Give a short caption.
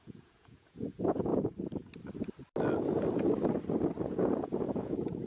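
Wind buffeting the camera microphone.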